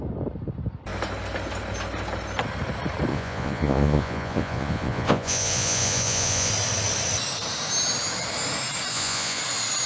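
Sukhoi Su-25 jet's twin turbojet engines running on the ground: a loud rush of engine noise that changes abruptly between shots. About halfway through, a strong high turbine whine comes in, and it then wavers and glides in pitch.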